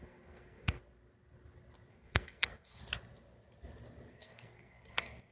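A few sharp clicks or taps, the loudest a little past halfway, over a faint steady hum with a low tone.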